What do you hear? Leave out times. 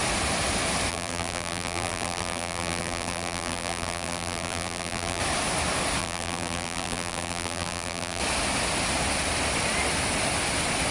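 Small river rapids pouring over low rock ledges: a steady rushing of whitewater, even throughout.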